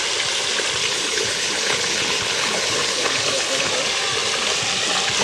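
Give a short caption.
Fish deep-frying in a large aluminium pot of hot oil over a wood fire.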